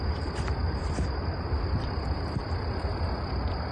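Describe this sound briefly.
Steady, high-pitched chorus of night insects running throughout, with scattered small clicks.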